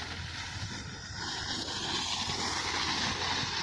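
Steady rustling hiss of green wheat plants brushing and swishing against each other, easing off near the end.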